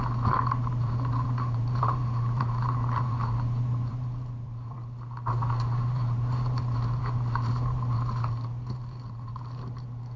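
Strands of glass beads clicking lightly against one another and the table as they are handled and laid out, with scattered small clicks over a steady low hum.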